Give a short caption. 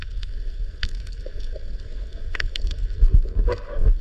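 Underwater sound picked up by a camera on a coral reef.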